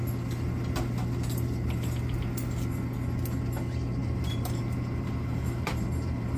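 Quarter pusher arcade machine running with a steady low hum, with faint scattered clicks and clinks of quarters and one sharper click about five and a half seconds in.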